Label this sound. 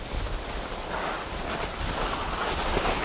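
skis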